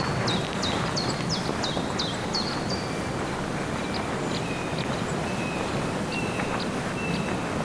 Steinbachtal, entering the dell, WLD
entering the dell of the brook Steinbach, WLD, world listening day
Germany